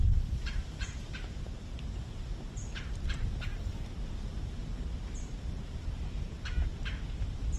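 Short, sharp bird calls in clusters of three or four quick notes, with a few faint high chirps in between, over a low wind rumble.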